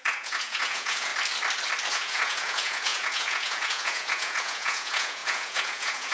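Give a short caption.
Audience applauding: a few first claps.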